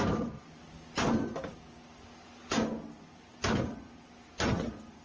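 Hammer blows on a microwave oven's sheet-metal case, six sharp strikes about a second apart, each with a brief metallic ring, knocking out security screws that can't be unscrewed.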